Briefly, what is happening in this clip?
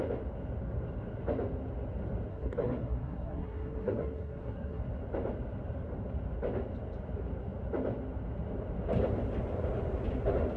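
JR West 321 series electric train running at a steady speed, heard from inside the front car.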